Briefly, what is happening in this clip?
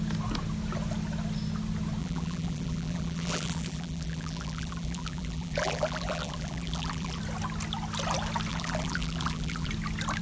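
Mercury outboard motor running at low speed, a steady low hum, with water trickling and washing past the hull.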